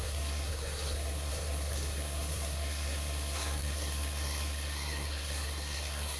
soulaniex: cow shed drone - KODAMA document
31 August, 16:43